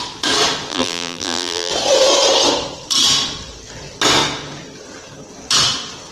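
Metal spatula stirring a soy-sauce gravy in a metal wok: about seven sharp clanks of the spatula against the wok, with a stretch of scraping a little before the middle.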